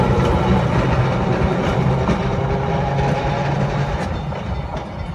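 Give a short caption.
Wheeling Traction Company trolley No. 639 rolling along its rails, its wheels and trucks rumbling, with a few sharp clicks. The sound fades steadily as the car moves away.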